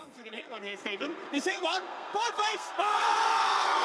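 Football match commentary from a broadcast playing at low level, a commentator's voice in short phrases; about three seconds in, a steady stadium crowd noise swells up beneath it.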